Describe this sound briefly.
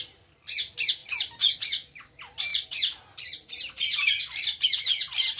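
Indian ringneck parakeets (rose-ringed parakeets) giving harsh, high squawks in fast runs of repeated calls, broken by short pauses.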